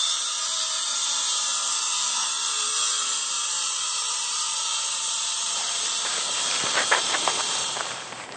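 Handheld angle grinder with a diamond blade cutting into a stone block: a loud, steady, hissing grind that fades away near the end.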